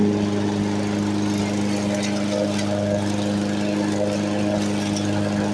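Weibang WB537SCV petrol lawn mower engine running, its pitch climbing at the very start and then holding steady, while the self-propelled mower drives forward across the grass.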